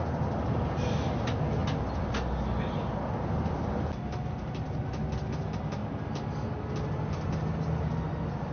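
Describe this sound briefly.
Scania K360IB coach's rear-mounted diesel engine running under way, heard from inside the driver's cab together with tyre and road noise and a few light cabin rattles. The engine note drifts slowly up and down with the coach's speed.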